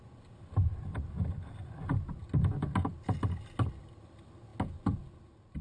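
Irregular run of about a dozen thuds and splashes of water at the hulls of a WaveWalk W500 twin-hull kayak, stopping abruptly near the end.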